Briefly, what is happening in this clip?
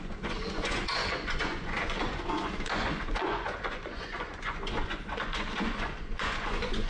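Irregular clicks and knocks of wiring connectors being pushed into the back of a school bus's instrument gauge cluster and the parts being handled behind the dash.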